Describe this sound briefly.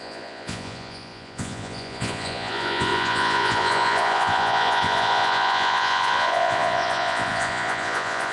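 Basketball bouncing on a sports-hall floor during play, with shoes squeaking in short high chirps and players' voices calling out.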